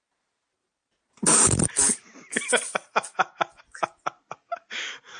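Men laughing hard: a sudden loud burst of laughter about one and a half seconds in, then a run of short, evenly spaced laughs, about three a second.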